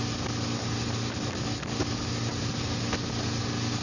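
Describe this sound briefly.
Mercury outboard motor running steadily at speed while towing, with a constant engine drone.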